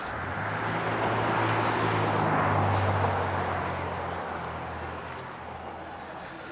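A motor vehicle driving past on the road, its engine and tyre noise swelling to loudest about two and a half seconds in and then fading away.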